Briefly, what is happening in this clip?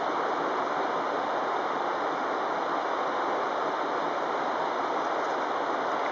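Steady rush of a fast river flowing over and around boulders, an even noise without separate splashes.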